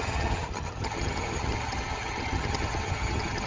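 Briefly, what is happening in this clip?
Traxxas X-Maxx RC monster truck driving over rough grass and dirt, heard from on board: the brushless electric motor and drivetrain whine, rising and falling with speed, over a steady low rumble from the chassis shaking over the ground.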